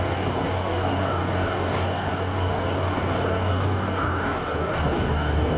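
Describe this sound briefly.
Interior of an ElDorado National EZ Rider II BRT gasoline-electric series-hybrid bus under way: a steady low hum.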